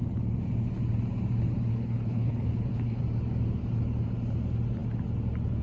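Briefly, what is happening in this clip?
Steady low rumble of an idling vehicle engine, holding an even pitch throughout.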